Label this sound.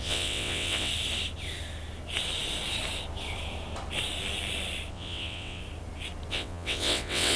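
breathing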